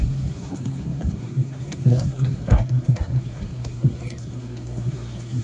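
Vehicle engine running at low speed, heard from inside the cabin, with knocks and rattles as it bumps along a rough dirt track; the loudest thumps come about one and a half to two and a half seconds in.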